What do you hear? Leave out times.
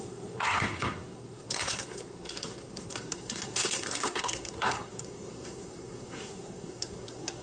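Dishes and utensils being handled on a kitchen counter: scattered clicks, knocks and short clatters at irregular intervals.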